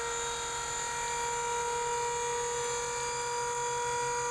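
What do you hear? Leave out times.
The dump bed's electric-hydraulic pump on a 1993 Chevy C3500 dump truck, raising the bed.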